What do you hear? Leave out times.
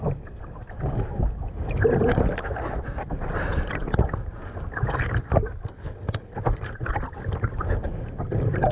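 Water sloshing and gurgling around a camera dipping in and out of the sea surface, with irregular knocks and bumps and low rumbling; underwater stretches sound muffled.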